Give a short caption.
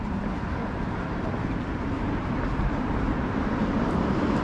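Road traffic noise with a motor vehicle passing close.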